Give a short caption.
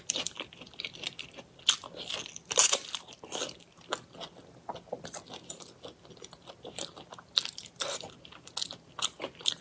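Close-miked crunching and chewing of raw whole shrimp, many sharp wet crackles and clicks.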